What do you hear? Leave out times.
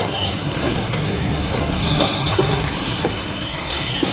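Wooden spatula stirring a thick chicken curry in a pan, the gravy sizzling softly as it simmers on low heat, with scattered light knocks of the spatula against the pan.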